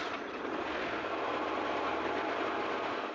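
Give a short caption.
A pink abrasive wheel on a tool-post grinder grinds a hardened steel tap that turns in the lathe chuck. It makes a loud, steady grinding noise with a wavering whine, broken off sharply several times.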